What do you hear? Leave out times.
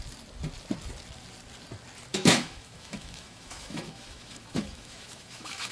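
Hand-made gimbap being assembled: plastic-gloved hands patting rice onto a laver sheet and handling cheese slices, with soft rustling and scattered small knocks on the cutting board.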